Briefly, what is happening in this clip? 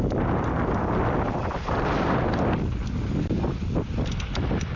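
Mountain bike riding fast down a rocky dirt trail, heard from a bike- or rider-mounted action camera. The airflow makes loud, continuous wind buffeting on the microphone, and under it the tyres crunch over dirt and stones and the bike clatters and knocks irregularly over the rough ground.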